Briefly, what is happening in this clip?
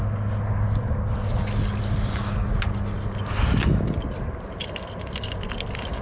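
Baitcasting reel cranked at a steady pace during a lure retrieve, giving a low, even whir with a scraping grain.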